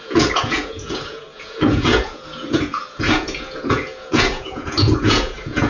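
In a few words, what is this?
toilet plunger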